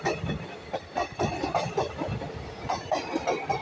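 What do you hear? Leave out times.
Coaches of a long-distance express passenger train passing close by at speed. Their wheels make a fast, continuous run of clicks and knocks over the rail joints, over a steady rushing rumble.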